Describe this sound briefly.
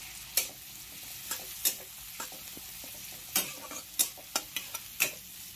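Sliced onions dropped into hot oil in an iron kadai, sizzling loudly at once, the sizzle slowly settling as they fry.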